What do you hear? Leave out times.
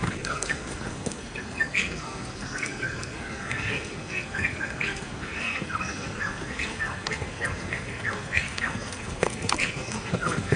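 A horse's hoofbeats on grass as it is ridden around the arena, irregular soft knocks over a steady outdoor hiss, with birds calling now and then.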